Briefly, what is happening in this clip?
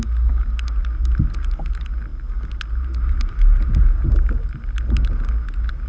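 Steady low rumble of wind on the microphone, with choppy sea water slapping and splashing against a kayak's hull and scattered sharp knocks.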